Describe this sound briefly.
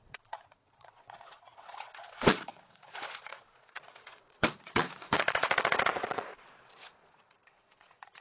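Small-arms gunfire from infantry rifles.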